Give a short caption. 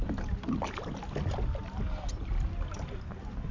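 Water sloshing and splashing around a fishing kayak as it is guided onto a submerged kayak dolly, with scattered short knocks and rattles from the hull, dolly and gear.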